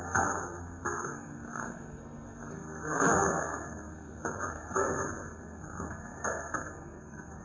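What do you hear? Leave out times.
Irregular knocks, rattles and clanks of a cash register being pried and wrenched open with a screwdriver.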